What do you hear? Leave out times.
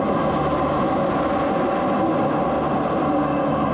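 Steady cockpit noise of a CT-114 Tutor jet in level flight: its turbojet engine running at a constant pitch, with airflow over the canopy and several steady whining tones, heard from inside the cockpit.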